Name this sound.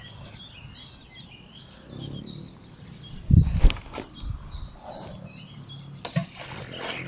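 bird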